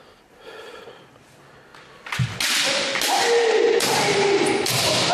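Kendo exchange: bamboo shinai striking with about five sharp cracks, starting about halfway through, under the fencers' long, loud kiai shouts.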